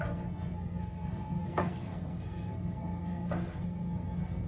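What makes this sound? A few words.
tweezers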